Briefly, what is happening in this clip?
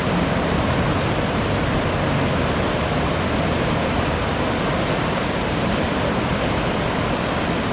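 River rapids rushing steadily, a low, even rush of fast water breaking over rocks.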